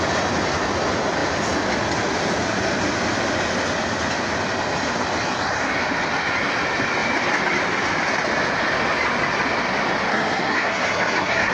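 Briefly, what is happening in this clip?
A BNSF freight train's cars rolling steadily past, a continuous loud rumble and clatter of steel wheels on the rails.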